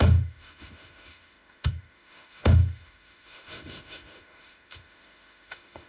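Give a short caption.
Heavy dao (machete-style chopping knife) chopping raw chicken pieces on a wooden stump chopping block.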